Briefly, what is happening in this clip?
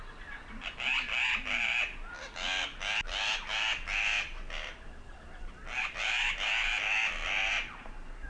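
African paradise flycatcher scolding: five bouts of harsh, rasping notes repeated rapidly.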